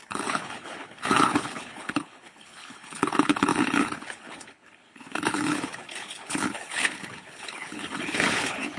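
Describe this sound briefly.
Dry palm fronds rustling and crackling, with snapping and tearing of fibrous stalks, as a young fan palm is wrenched and pulled out of the ground by hand. The noise comes in uneven bursts.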